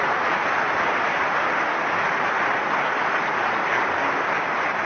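Large concert-hall audience applauding: a dense, even clapping that holds at a steady level throughout.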